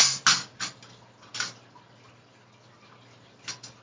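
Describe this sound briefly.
Clicks and light knocks of a folding camp stove's parts being handled and fitted together.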